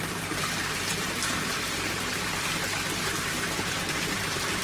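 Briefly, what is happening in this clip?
Water splashing and gushing steadily where the jet of an ACP-631 submersible water pump breaks the surface and churns the water around it, with a steady low hum underneath.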